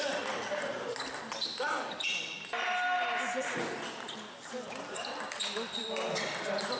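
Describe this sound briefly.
Table tennis rally: the ball clicks off the bats and the table in quick back-and-forth strikes. Voices carry through the sports hall underneath.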